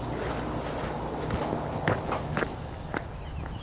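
A few scattered footsteps as a man walks away, over a steady low rumble of outdoor background noise.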